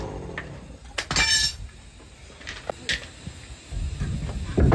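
A few sharp metallic clinks and knocks, one with a brief ring, then a louder low rumbling sets in near the end.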